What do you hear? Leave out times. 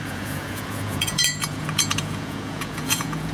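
Scattered metallic clinks and taps as a slotted metal rail is handled on the plastic top of an engine, a few louder clanks among them.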